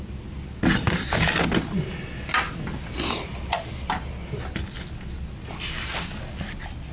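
Hand tools clattering and knocking as they are put down on a workbench: a quick run of sharp metal-and-plastic clicks about half a second in, then a few scattered knocks.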